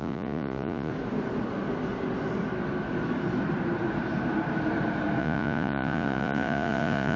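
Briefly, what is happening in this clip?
Sotetsu 12000-series electric train pulling into the platform.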